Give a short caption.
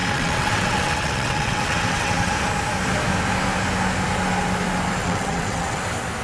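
Boeing 737-800's CFM56-7B turbofan engines running as the airliner taxis: a steady jet rush with whines that slowly drop in pitch.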